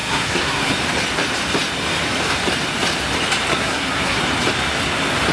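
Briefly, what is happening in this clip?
Diesel shunting locomotive passing close with its engine running. A train of loaded hopper wagons follows, rolling by with wheels clicking steadily over the rail joints.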